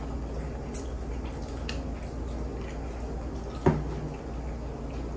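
Ketchup squeezed out of a plastic squeeze bottle, with a few small squirting clicks and sputters, then a single sharp knock about four seconds in.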